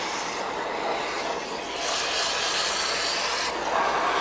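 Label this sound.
water spray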